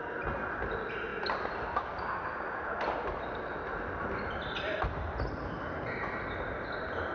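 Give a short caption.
Badminton rackets striking shuttlecocks, sharp hits at irregular intervals, with sneakers squeaking on the wooden court floor. Steady chatter of many voices runs underneath, echoing in a large sports hall.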